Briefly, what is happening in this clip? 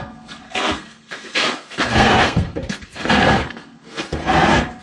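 Steel pallet-fork attachment being shoved and turned on a concrete floor.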